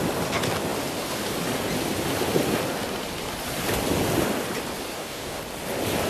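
Wind buffeting the microphone: a rushing noise that swells and eases every couple of seconds.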